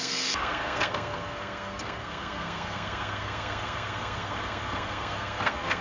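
A 5-ton food-waste collection truck's engine running with its hydraulics driving the side bin lifter as the control lever is worked: a steady mechanical drone with a few sharp metallic clicks.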